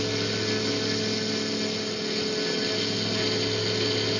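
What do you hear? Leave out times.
High-speed CNC mill spindle running a small end mill through Stone Hopea burl wood as the stock turns in a rotary chuck, a steady high-pitched whine with cutting noise from the wood being machined away.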